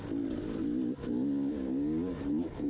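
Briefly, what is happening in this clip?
Dirt bike engine revving up and down as it is ridden hard, its pitch rising and falling over and over with the throttle, with brief dips where the throttle is rolled off.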